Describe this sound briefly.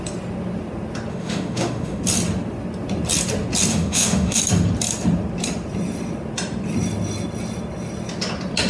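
Hand tools working on a go-kart front wheel hub as its nylon lock nut is tightened.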